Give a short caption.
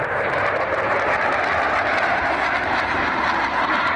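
Aircraft flying past.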